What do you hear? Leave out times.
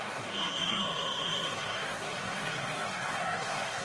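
Stadium crowd noise during play: a steady din of many voices from the stands.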